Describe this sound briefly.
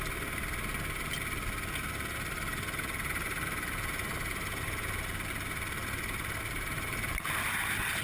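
A helicopter running steadily while parked on the ground, heard from inside its cabin, with scattered knocks and clatter.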